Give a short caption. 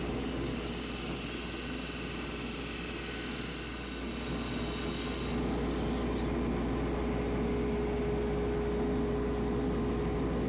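Wood lathe running steadily with a constant motor hum while a chisel cuts the spinning wooden screwdriver handle.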